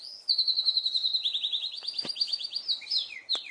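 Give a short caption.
Canary singing: long runs of fast, evenly repeated trilling notes, broken by short pauses.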